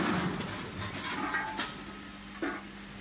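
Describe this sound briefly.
Food pieces clattering down through the stainless-steel hoppers of a multihead weigher.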